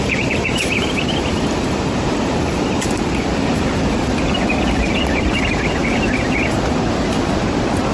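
Steady outdoor background noise with a rapid, high chirping trill from an insect, heard twice: in the first second and again from about four to seven seconds in.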